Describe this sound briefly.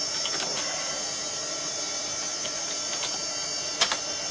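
Steady hum and whine of a running vintage PC's fans and hard drive, with a few keyboard key clicks as a short DOS command is typed.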